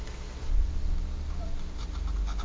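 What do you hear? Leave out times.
A quick run of light, sharp clicks from a hand mist sprayer as water is sprayed into a small acrylic terrarium case.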